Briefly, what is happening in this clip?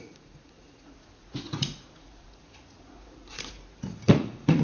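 Clear adhesive tape being pulled off its roll and pressed around a drink can, heard as several short crackling bursts.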